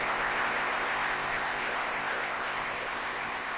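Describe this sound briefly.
Large audience applauding, a dense, steady wash of clapping.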